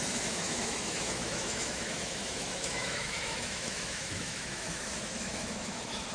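Steady, even hiss of background room noise, with no distinct train or track sound standing out.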